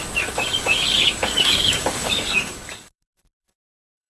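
Guinea keets peeping under a brooder heat lamp: many short, high, faint chirps that cut off suddenly about three seconds in.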